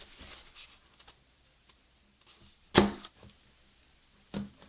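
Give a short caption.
A cardboard smartphone box handled with knit gloves: rubbing and scraping of cardboard as it is turned and its lid slid off, with a few sharp knocks of the box on the table.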